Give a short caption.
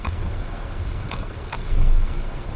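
Computer mouse clicking: about a dozen sharp clicks at irregular intervals, over a steady low hum.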